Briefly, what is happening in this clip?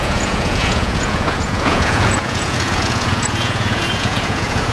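Steady rumble of road traffic and vehicle engines.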